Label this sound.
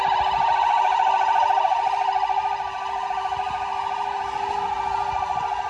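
siren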